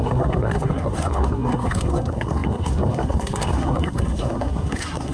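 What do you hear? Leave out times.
Wind buffeting the microphone over choppy lake water lapping around wading legs, with scattered small splashes as a hooked trout is led into a landing net.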